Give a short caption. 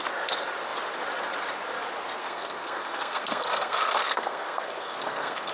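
Via ferrata carabiners clinking and scraping as they slide along the steel safety cable, with sharp metal clicks throughout.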